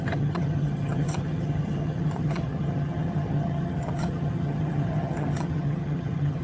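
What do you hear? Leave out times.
Infiniti G35's V6 engine idling steadily in Park, heard from inside the cabin, with several faint light clicks scattered over the hum.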